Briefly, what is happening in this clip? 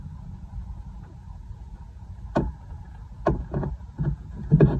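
Roosting hens settling in a coop.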